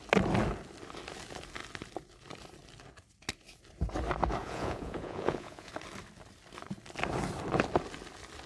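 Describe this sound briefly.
Reformed gym chalk crushed and crumbled in the hands: a dry crackling crunch of chalk lumps and powder.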